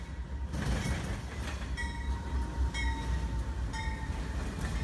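BNSF 699, a GE Dash 9-44CW diesel locomotive, passing at close range with a steady deep engine rumble. Through the middle a bell rings about once a second, three strikes.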